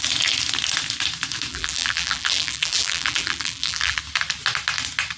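Ghee and oil sizzling in an iron kadhai, with cumin seeds crackling and popping in the hot fat: the first stage of a tempering (tadka).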